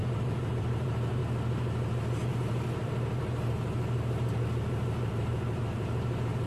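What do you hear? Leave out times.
Fishing boat's engine running steadily underway, a constant low drone with a deep hum and no change in speed.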